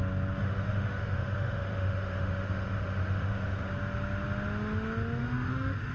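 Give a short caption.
A 2005 Kawasaki ZX6R's inline-four engine while riding, over wind noise. The engine holds a steady cruise.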